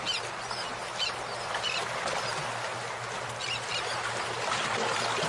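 Outdoor rural ambience: birds chirping now and then over a steady background hiss, with one brief louder noise about five seconds in.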